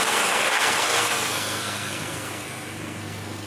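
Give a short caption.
Chainsaw cutting limbs in repeated bursts, its engine pitch wavering up and down as the chain loads in the wood, falling back to a quieter idle between cuts.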